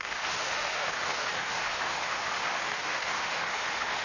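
Studio audience applauding, breaking out abruptly and holding steady.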